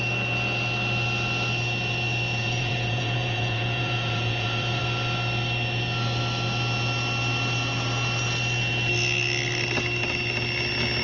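Table saw running with a steady motor hum and high whine, a walnut workpiece being fed toward the blade to trim a straight edge; the sound gets a little louder and rougher near the end as the blade begins cutting.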